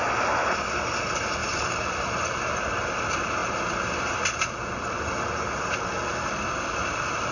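Steady outdoor background hiss with a few short sharp clicks; the loudest, two close together, come about four and a half seconds in.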